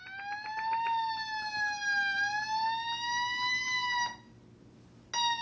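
Fire truck siren wailing with a slowly wavering pitch; it cuts off about three and a half seconds in and starts again abruptly a second later.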